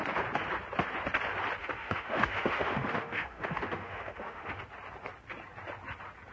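Large fire crackling: dense, irregular pops and cracks over a steady rushing noise.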